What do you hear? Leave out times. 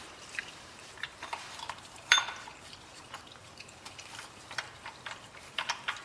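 Scattered small clicks and knocks of a gloved hand gripping and trying to turn the plastic cartridge oil filter cap on a Lexus CT200h engine.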